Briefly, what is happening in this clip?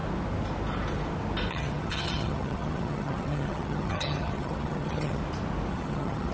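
Metal clinks and taps from handling a drill press vise and a thin aluminium workpiece: about half a dozen short, sharp clicks scattered over a faint steady hum.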